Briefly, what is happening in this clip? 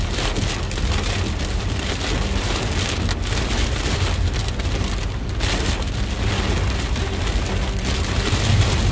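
Heavy rain falling on a moving car's roof and windshield, heard from inside the cabin, over a steady low rumble of the car on the wet road.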